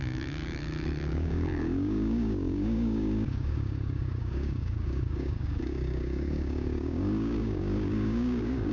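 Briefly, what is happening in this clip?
Four-stroke KTM SX-F motocross bike engine revving hard, its pitch rising and falling again and again as the throttle is opened and closed.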